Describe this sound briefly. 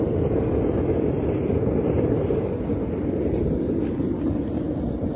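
Homemade propane burner firing into a refractory-lined bucket foundry furnace during its first heat-up to dry out the refractory: a steady, low rushing noise from the burner flame.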